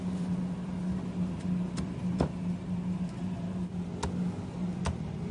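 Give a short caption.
Meat cleaver knocking on a round chopping block as a roasted duck is chopped: a few separate sharp knocks.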